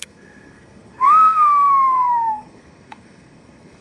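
A single whistled note about a second in that rises briefly and then glides slowly down in pitch over about a second and a half.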